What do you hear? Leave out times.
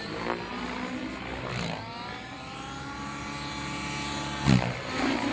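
Radio-controlled helicopter flying overhead, its motor and rotor whine rising and falling in pitch again and again as it manoeuvres.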